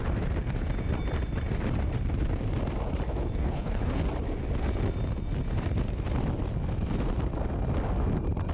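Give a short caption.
Loud, steady wind rush buffeting the microphone while riding a BMW C-Evolution electric scooter at highway speed, with road and traffic noise underneath and no engine or exhaust sound.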